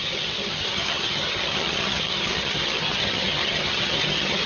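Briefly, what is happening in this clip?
Darjeeling Himalayan Railway narrow-gauge toy train running.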